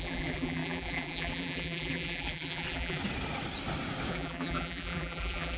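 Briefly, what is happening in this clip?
Steady low wind rumble on the microphone.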